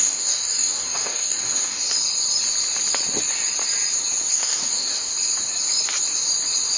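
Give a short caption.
Night chorus of insects in the rainforest: a steady high-pitched shrilling at two pitches. A faster pulsing trill sits beneath it in the first part, and faint scattered clicks come and go.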